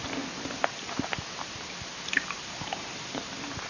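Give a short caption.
A person chewing food with soft, short crunching clicks.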